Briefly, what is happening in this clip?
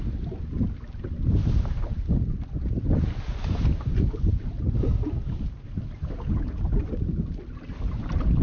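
Wind buffeting the microphone.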